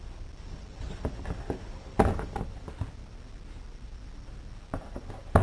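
Metal engine valves being pulled from a cylinder head and pushed through a cardboard holder: a few light taps and two sharp knocks, the first a little over one and a half seconds in and the second near the end.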